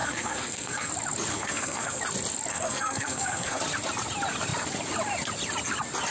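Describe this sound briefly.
A large flock of chickens clucking and chirping together in a continuous chatter.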